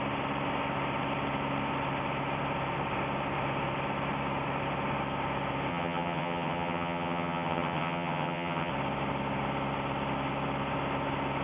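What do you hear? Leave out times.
Cabin noise of a Piper PA-28 light aircraft: the piston engine and propeller drone steadily.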